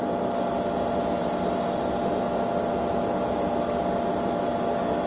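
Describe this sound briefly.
Steady hum with several fixed tones over a faint hiss, unchanging throughout.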